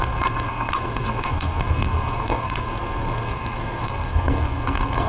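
Origami paper crinkling and crackling under the fingers as it is folded and creased, a scatter of irregular sharp clicks over a steady hiss.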